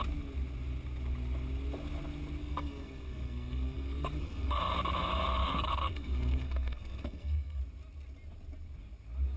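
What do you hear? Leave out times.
Off-road 4x4's engine working slowly under load, its pitch rising and falling as the throttle is worked, with three spells of louder, harsher noise.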